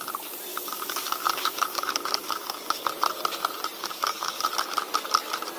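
Metal bar spoon stirring a drink in a plastic cup, tapping and clinking against the cup wall in quick light ticks, about five a second. Near the end a much louder rushing noise cuts in suddenly.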